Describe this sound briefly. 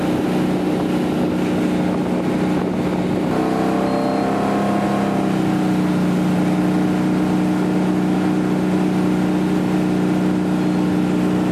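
Tow boat's engine running steadily at towing speed, pulling a water skier, over a constant rush of water.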